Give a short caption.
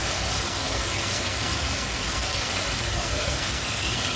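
Eggplant, potato and fish-head curry frying in a metal pan on a gas stove: a steady sizzling hiss with a low rumble underneath.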